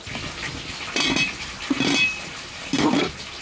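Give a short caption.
Water running from a bamboo pipe and splashing into a basin, with rinsing and pouring sounds as a bowl of rice is washed under it.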